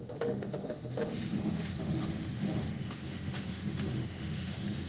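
Commercial wet grinder running, its stone roller turning in a steel drum with a steady low hum, while soaked rice goes in and the grains make many small ticks.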